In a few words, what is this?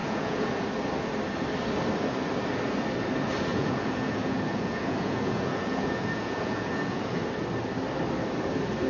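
vehicle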